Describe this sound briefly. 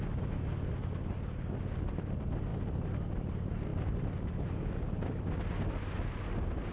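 Motorcycle cruising at a steady speed: the engine's low hum holds an even pitch under loud wind buffeting on the microphone.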